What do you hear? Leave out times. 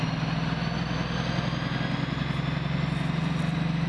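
DB class 218 diesel-hydraulic locomotive 218 447-1 pulling away under power, its diesel engine running hard with a high whine that climbs steadily in pitch as it gathers speed.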